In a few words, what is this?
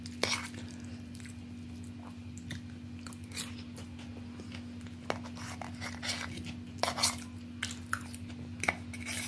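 fork on plate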